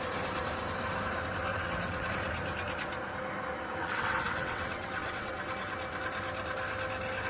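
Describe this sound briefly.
CNC metal-spinning lathe running, its spindle turning a sheet-metal pot blank against the forming roller: a steady machine hum with a held whine and a fine rapid rattle.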